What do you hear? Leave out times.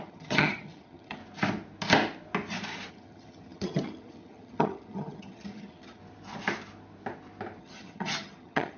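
Kitchen knife chopping an onion into large chunks on a wooden cutting board: irregular sharp knocks of the blade striking the board, in runs.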